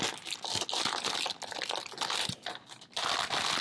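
A clear plastic packaging sleeve crinkling as it is handled around a sheet of puffy stickers. The crackling stops briefly near the end, then picks up again louder.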